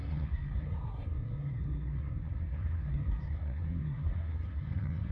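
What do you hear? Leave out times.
BMW 530d's straight-six turbodiesel engine working hard on a fast lap, heard from inside the cabin over road and wind noise. Its note holds steady for stretches and shifts in pitch several times.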